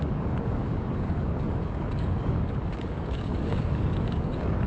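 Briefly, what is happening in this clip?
Bicycle riding over a leaf-covered dirt-and-gravel trail: a steady low rumble of tyres and bike vibration, with scattered small clicks and crackles.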